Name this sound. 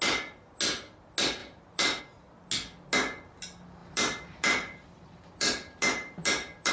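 anvil hammering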